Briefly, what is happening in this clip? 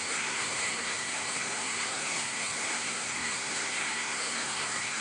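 Handheld hair dryer running steadily at close range: a loud, even rush of air with a thin steady whine.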